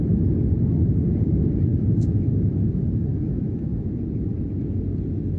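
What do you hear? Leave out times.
Airliner cabin during the landing rollout.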